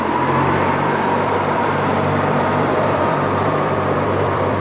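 A motor vehicle's engine running steadily, a low, even hum with a hiss over it.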